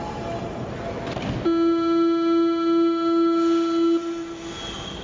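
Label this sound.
door warning signal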